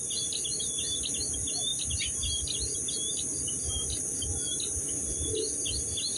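Birds chirping in a quick run of short repeated calls over a steady high-pitched insect drone.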